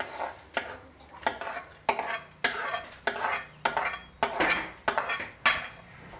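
Steel spatula scraping fried onions out of a pan into a pressure cooker: about ten quick metal-on-metal scraping strokes, a little under two a second.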